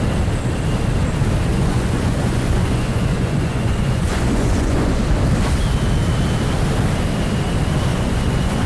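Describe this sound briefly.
Loud, steady rush of wind and road noise on a vehicle-mounted camera's microphone at road speed, with a faint high whine that wavers in pitch.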